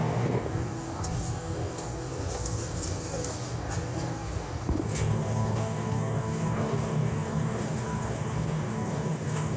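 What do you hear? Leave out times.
Workshop noise: steel parts of a corn sheller being handled and fitted.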